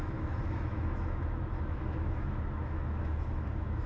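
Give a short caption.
Car driving at steady speed: an even, low rumble of engine and road noise.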